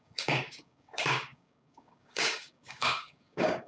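Trading cards and a metal card tin handled on a glass counter: about five separate sharp clacks and taps, spaced irregularly over four seconds.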